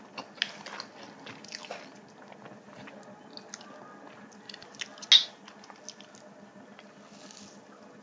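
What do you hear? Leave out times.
People chewing spicy braised cod and bean sprouts close to the microphone, soft crunching and wet mouth sounds.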